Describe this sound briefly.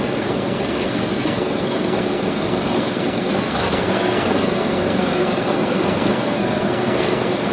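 Bus engine running, heard from inside the passenger saloon as a steady low drone.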